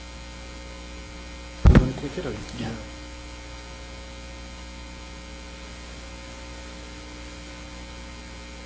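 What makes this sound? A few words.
mains hum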